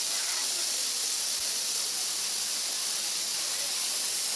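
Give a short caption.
A waterfall pouring close at hand: a steady, loud hiss of falling water and spray.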